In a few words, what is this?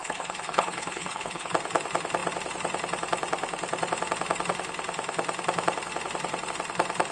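sewing machine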